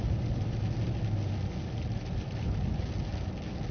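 Semi-truck driving on a wet highway, heard from inside the cab: a steady low drone of engine and tyre noise.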